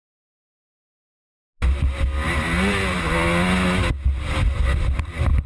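Silence for nearly two seconds, then a motocross dirt bike's engine held at high revs with heavy wind noise on the helmet camera, its pitch rising slightly and then steady. A little past four seconds the engine note gives way to a rapid, irregular run of knocks and buffets.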